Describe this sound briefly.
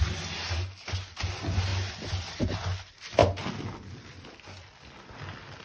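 Soapy water and foam in a sink squelching and sloshing under a gloved hand.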